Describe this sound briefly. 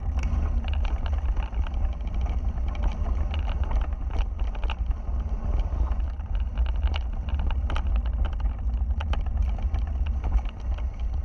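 Wind rumbling over a GoPro's microphone as a mountain bike rides fast along a dirt singletrack, with constant rattling and clicking from the bike and its tyres on loose stones and dirt.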